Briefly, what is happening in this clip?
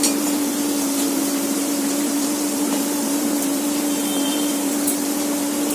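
Oil sizzling steadily as batter-coated water lily flower fritters deep-fry in a steel kadai, over a steady low hum. Several sharp clicks of the metal slotted spoon against the pan as the fritters are turned.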